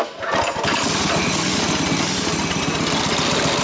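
Minibike's small engine sputtering for about a second as it is started, then catching and running loudly and steadily with an even firing beat.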